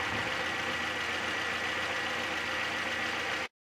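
Four-cylinder petrol engine idling evenly, heard close up in the open engine bay, with a faint steady high whine. The misfire is gone now that the spark plug's rubber boot is properly seated. The sound cuts off abruptly near the end.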